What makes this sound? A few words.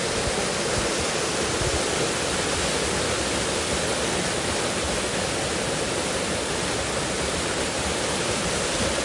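waterfall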